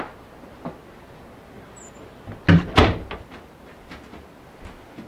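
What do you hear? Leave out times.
Bathroom door pushed shut.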